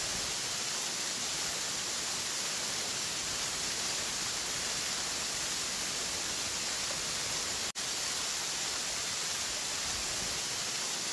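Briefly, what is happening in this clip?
Waterfall rushing in a steady, even hiss.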